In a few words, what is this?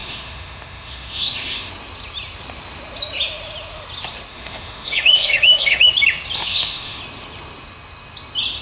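turkey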